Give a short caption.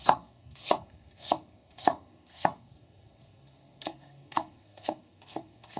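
Cleaver slicing an onion into strips on a wooden cutting board.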